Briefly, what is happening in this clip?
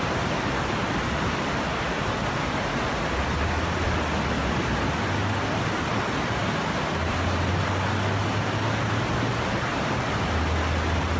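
Rushing water of a shallow rocky river running over stones and small rapids, a steady rush.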